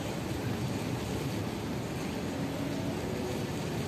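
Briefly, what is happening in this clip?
Steady background rumble of distant city traffic.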